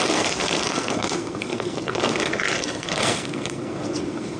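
Rustling and crinkling of a packet being handled as green sniglet granules are tipped out of it into a small plastic container, with scattered light clicks. The rustling dies away about three and a half seconds in.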